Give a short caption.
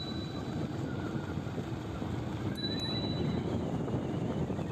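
Wind rushing over the microphone of a moving bicycle, a steady low buffeting noise.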